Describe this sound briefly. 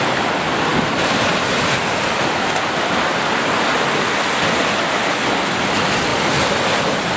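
Low ocean surf breaking and washing up a sandy beach: a continuous rushing hiss that swells and eases slightly as the waves come in.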